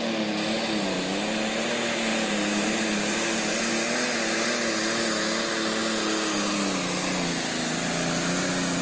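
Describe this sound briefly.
Turbocharged diesel engine of a John Deere light pro stock pulling tractor at full throttle under load.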